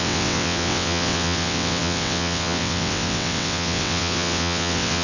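Steady rush of flowing water from swollen waterfalls and runoff, an even, unbroken hiss.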